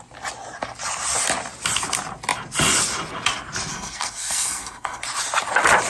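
Paper pages of a picture book rustling and scraping as a hand handles and turns them, with scattered small clicks and the loudest flick of the turning page near the end.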